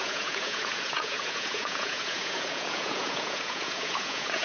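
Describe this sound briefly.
A forest stream running steadily, with scattered sharp pops from a crackling campfire.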